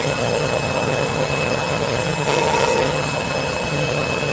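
DIY CNC router's 2.2 kW water-cooled spindle running with a steady whine while the bit cuts the sheet, the cutting hiss swelling briefly about halfway through.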